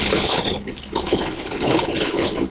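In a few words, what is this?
plastic bag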